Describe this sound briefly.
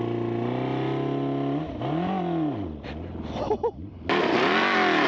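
Drift trike's motorcycle engine running at a steady idle.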